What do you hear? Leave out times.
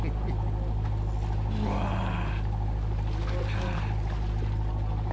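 Steady low hum of the mothership's engine running, with faint voices in the background.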